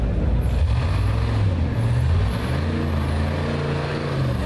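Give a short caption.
A rock bouncer buggy's engine being revved hard and repeatedly, its pitch rising and falling again and again as the buggy claws up a steep rock hill.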